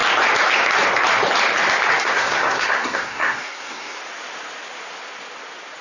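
Audience applauding, a dense patter of claps for about four seconds that is cut off abruptly. A quieter, even hiss follows and slowly fades out.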